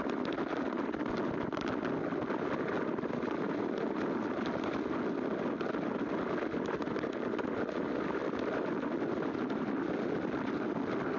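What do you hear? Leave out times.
Loud, steady rush of a waterfall pouring straight onto the camera, water pounding close on the lens.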